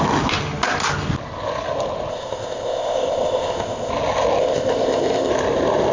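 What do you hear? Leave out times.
Skateboard wheels rolling over pavement, with several sharp clacks of the board popping and landing.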